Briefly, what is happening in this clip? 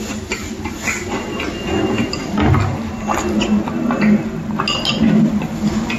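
Close-up mouth sounds of eating yogurt: many small wet clicks and lip smacks. A metal spoon scrapes and lightly clinks against a ceramic bowl.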